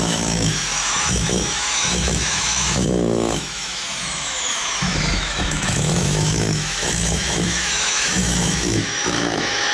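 Harbor Freight SDS rotary hammer with a chisel bit hammering into wooden floor framing and debris. It runs in bursts, with a quieter let-off from about three seconds in.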